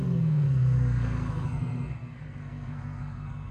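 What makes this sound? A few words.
car exhaust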